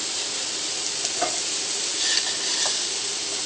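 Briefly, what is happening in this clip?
Shredded cabbage and capsicum sizzling steadily in a metal frying pan while a wooden spatula stirs and turns them, with a few sharp knocks of the spatula on the pan. The vegetables are giving off water, which is being fried off.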